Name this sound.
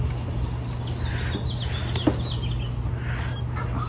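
headlight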